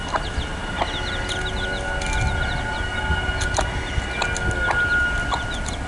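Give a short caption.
A hen clucking and small chicks peeping as they forage.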